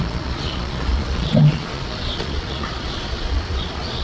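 Outdoor ambience: faint, scattered bird chirps over a steady low background rumble, with a single short knock about one and a half seconds in.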